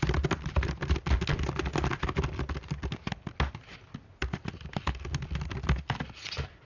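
Fast typing on a computer keyboard: a dense, irregular run of keystrokes that stops about six and a half seconds in.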